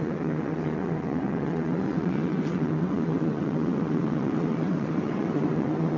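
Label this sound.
airplane cabin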